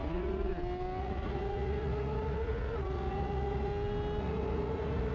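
2016 BMW S1000RR inline-four engine under hard acceleration, its pitch climbing steadily, with an upshift about three seconds in and another near the end. Wind rush on the microphone runs underneath.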